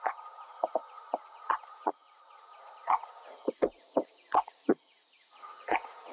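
A loose, irregular run of sharp pitched knocks, roughly two a second and louder from about halfway, over a steady faint high-pitched hum like insects.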